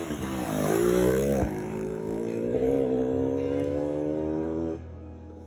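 Dirt bike engine revving as the bike rides by on a dirt track, its pitch dropping suddenly as it passes, then a steady engine note rising slowly until it cuts off about a second before the end.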